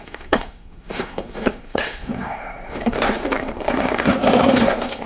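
Hand rummaging through a clear plastic jar packed with tangled cables and plugs, the cables rustling and clattering against the plastic. A few faint knocks come first; the continuous rustling starts about two and a half seconds in.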